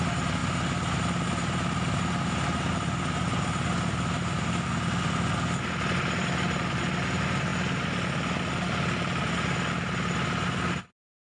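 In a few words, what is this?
rice thresher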